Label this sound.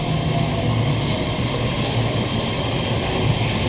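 train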